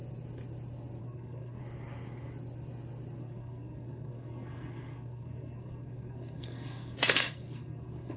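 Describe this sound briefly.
Small metal clicks of a lock pick and tension tool working the pins of a lock cylinder, over a steady low hum.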